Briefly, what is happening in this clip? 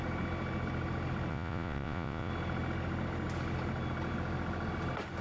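LS XR3135 compact tractor's diesel engine running steadily while it works a hydraulic grapple in brush.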